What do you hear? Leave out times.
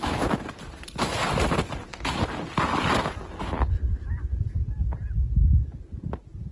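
Nylon door zipper of a Gazelle T4 pop-up tent being unzipped in two long pulls, its pitch rising and falling with each pull.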